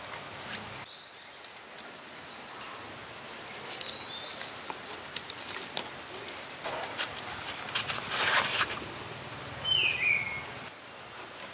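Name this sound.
knocking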